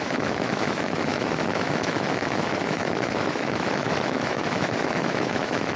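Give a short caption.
Wet snow falling on apple-tree leaves and grass: a steady hiss made of countless small ticks, with no letup.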